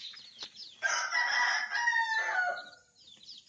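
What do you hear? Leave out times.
Three-month-old chicks peeping and cheeping continuously in high, short chirps as they feed.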